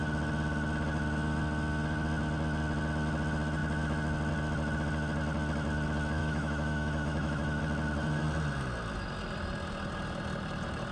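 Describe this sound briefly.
Two-stroke motorized-bicycle engine running under way with a steady, buzzing note.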